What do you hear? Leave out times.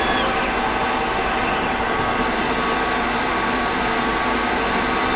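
Emco Compact 5 PC lathe spindle running steadily in its high speed range, its motor on a variable-frequency drive: an even mechanical whir with several steady whining tones.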